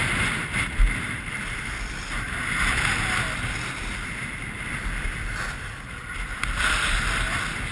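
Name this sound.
snow carving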